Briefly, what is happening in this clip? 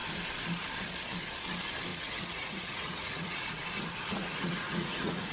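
TKh-class steam tank locomotive hissing heavily with steam around its cylinders as a passenger train moves off.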